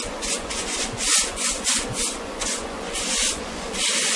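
A paintbrush swishing glaze onto the painted side of a cabinet in big strokes: a quick run of faint brushing swishes, about two to three a second.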